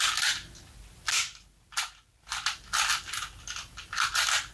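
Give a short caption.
3x3 plastic Rubik's Cube being turned by hand: irregular clicking and clacking as the layers snap through quick turns, often several in a rapid cluster.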